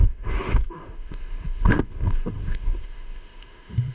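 Underwater sound picked up by a camera in its waterproof housing: water moving over the housing with irregular muffled knocks and bumps, loudest in the first two seconds and dying down towards the end.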